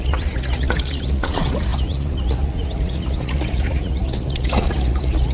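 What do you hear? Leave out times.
A bamboo pole dipping into river water as a bamboo raft is poled along. Water splashes and trickles off the pole, with irregular small knocks and clicks.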